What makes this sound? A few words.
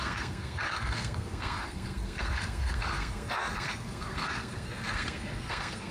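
footsteps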